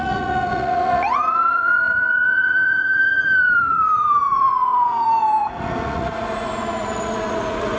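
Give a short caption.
Fire truck sirens sounding together. One siren winds slowly down in pitch.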